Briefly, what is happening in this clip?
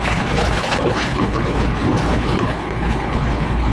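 Eggs frying in a covered skillet: a steady sizzle with scattered sharp pops, over a low steady hum.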